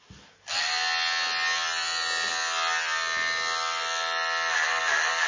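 Wahl cordless pet clippers switched on with a click just under a second in, then running with a steady electric buzz while trimming matted clumps out of a cat's dense coat.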